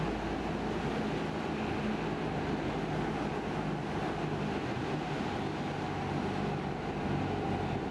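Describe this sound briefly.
Stockholm Metro C14 car heard from inside while running, with its own traction motors cut out: a steady rumble of wheels on rail and body noise, with no rise or fall.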